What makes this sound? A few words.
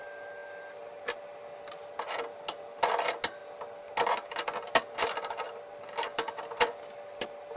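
antenna tuner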